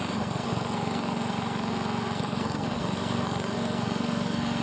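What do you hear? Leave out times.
Small gasoline engine of a homemade hydraulic log splitter running steadily while logs are split.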